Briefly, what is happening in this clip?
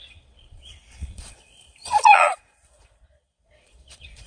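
Bluetick Coonhound puppies giving a few small whines and yips.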